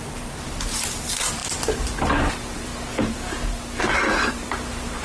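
Small objects and a glass vase being handled and set down on a bathroom countertop: several short knocks and clicks with brief scraping and rustling between them.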